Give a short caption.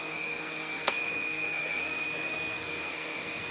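Automatic hot-air membrane welding machine running steadily, its blower giving a hiss with a thin high whine as it heats the seam of the gas membrane.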